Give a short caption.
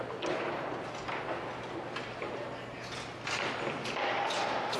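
Scattered knocks and thuds from crew work echoing around a large empty arena, over a steady low hum.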